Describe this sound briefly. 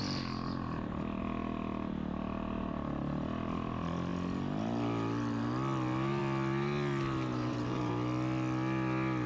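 Snow bike engine revving up and down over and over.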